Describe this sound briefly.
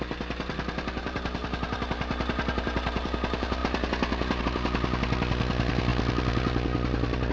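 An engine running steadily with a fast, even pulse, starting abruptly.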